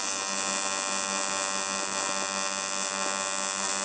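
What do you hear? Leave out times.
AC TIG welding arc from an R-Tech TIG 261 AC/DC welder at about 160 amps, laying filler on 5 mm aluminium.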